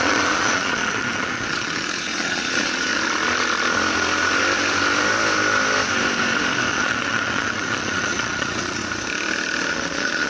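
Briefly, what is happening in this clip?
Suzuki DR650's 644 cc single-cylinder engine pulling the bike along a dirt road, its revs rising and falling with the throttle, under a steady rush of wind noise on a helmet-mounted camera.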